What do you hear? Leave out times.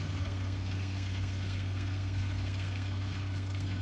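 Hydro-excavation vacuum truck running, sucking soil and water out of the hole through its rigid vacuum tube: a loud, steady rush of air over a constant low blower and engine hum.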